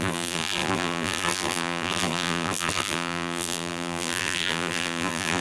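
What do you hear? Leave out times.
Sheets of wet/dry silicon carbide sandpaper handled with gloved hands: the paper rustles, slides and crackles in irregular short bursts as sheets are lifted, shuffled and flexed.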